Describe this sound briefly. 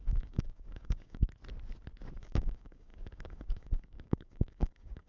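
A cat walking over snow with a GoPro strapped to it: irregular crunching steps and knocks from the camera jostling, close on the microphone.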